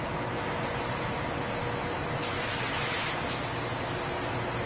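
Industrial machining equipment running with a steady hum and faint steady tones, with two bursts of spraying hiss about two and a half and three and a half seconds in.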